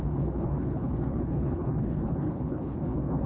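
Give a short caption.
Steady cabin noise of a Boeing 737-8 MAX in flight: the hum of its CFM LEAP-1B jet engines mixed with the rush of air over the fuselage.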